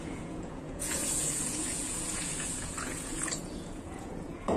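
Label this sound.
pouring water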